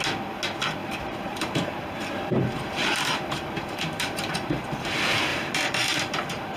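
Small clicks, taps and short rubbing scrapes as hands work the wooden ribs on their jig board, with one sharper knock about two and a half seconds in.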